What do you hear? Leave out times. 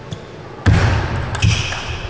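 Table tennis ball giving a few faint, sparse clicks.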